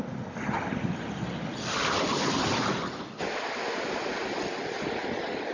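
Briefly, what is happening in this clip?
Steady rush of surf and wind on a beach.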